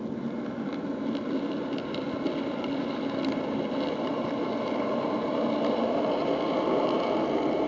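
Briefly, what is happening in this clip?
HO-scale model diesel train running past close by on the layout track.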